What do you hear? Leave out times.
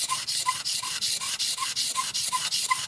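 Electric planer blade, clamped in its holder, rubbed back and forth on a wet whetstone to sharpen it.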